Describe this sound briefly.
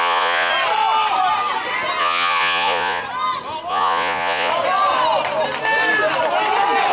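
Many voices shouting and cheering at once, none of it clear words.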